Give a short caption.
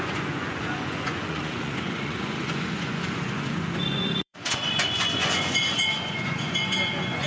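Backhoe loader's diesel engine running under a crowd's voices.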